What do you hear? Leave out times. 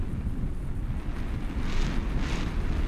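Airflow buffeting the camera microphone in flight under a paraglider: a steady low wind rumble.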